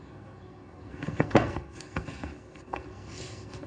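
Hands kneading bread dough in a bowl: soft pressing and squishing, with a few sharp knocks, the loudest about one and a half seconds in, as the bowl shifts and is struck on the counter.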